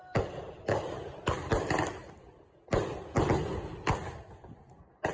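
Aerial consumer fireworks bursting overhead: a string of about a dozen sharp bangs at uneven intervals, some in quick clusters, each fading quickly.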